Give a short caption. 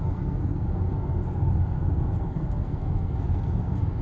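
Steady cabin noise of a Kia Sportage (NQ5) cruising at about 95 km/h on a concrete expressway: a low tyre-and-engine rumble with a faint steady hum over it.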